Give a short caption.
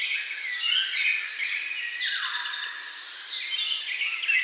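Dense chorus of songbirds: many overlapping chirps and trills.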